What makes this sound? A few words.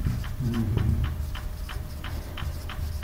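ticking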